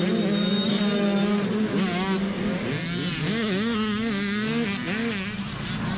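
Several youth dirt bike engines revving hard together, their pitches rising and falling as the riders accelerate and shift while pulling away from the start.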